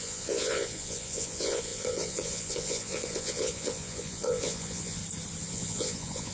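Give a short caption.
Steel ladle stirring in a stainless steel pot, clinking and scraping against the metal many times, while garlic cloves and mustard seeds fry in hot oil with a steady sizzle.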